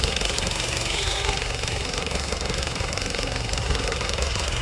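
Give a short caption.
Heavy diesel engine of earthmoving machinery running steadily, a low, even rumble.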